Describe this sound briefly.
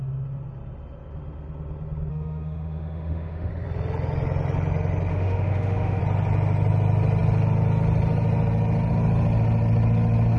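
Ford 7.3 Powerstroke turbo-diesel V8 under load, towing a trailer with a mini excavator of about 12,500 lb.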